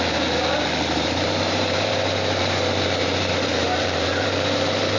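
Farm stock pulling tractor's diesel engine running hard and steady under full load as it drags the weight sled.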